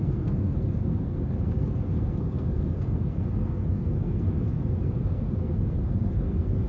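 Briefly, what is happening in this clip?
Jet airliner heard from a window seat over the wing-mounted engine.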